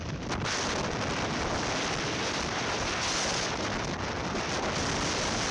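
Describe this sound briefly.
Loud wind noise buffeting the microphone on a motorcycle riding at road speed.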